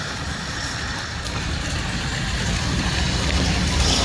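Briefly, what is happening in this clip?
Gusty southwest wind buffeting the microphone with a deep rumble, and a rushing hiss through the trees.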